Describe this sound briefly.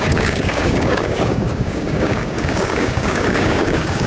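Steady rushing wind noise on the microphone of a camera mounted on a moving fat bike, riding over packed snow.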